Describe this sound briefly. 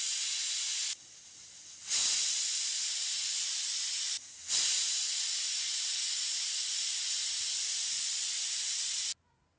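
Pressure cooker whistling: steam hisses out from under the weight on the lid vent in three loud blasts, with a softer hiss between them.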